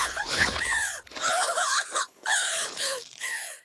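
A voice giving a run of short pitched cries, about two a second, most of them sliding down in pitch and growing fainter toward the end.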